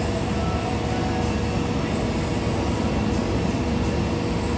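Jet airliner engines running steadily: an even rumble with a faint steady hum.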